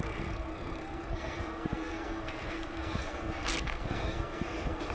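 A bicycle rolling along a trail at riding speed: wind buffeting the microphone over tyre noise, with a steady hum underneath. A brief high-pitched tick comes about three and a half seconds in.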